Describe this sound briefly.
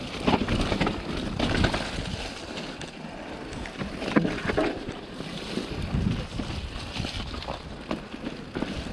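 Wind buffeting a chest-mounted action camera during fast movement, with irregular knocks and rattles throughout.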